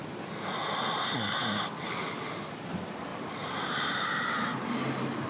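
A sleeping man snoring through his open mouth: two long snores about three seconds apart, the first ending with a short falling rasp.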